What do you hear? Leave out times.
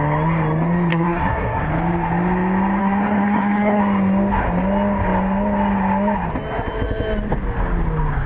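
Supercharged Mk1 Mazda MX-5's four-cylinder engine revving up and down over and over as the car drifts, repeatedly held at the top of its revs. Tyres squeal and skid underneath. Heard from inside the cabin.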